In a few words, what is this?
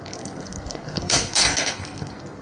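grater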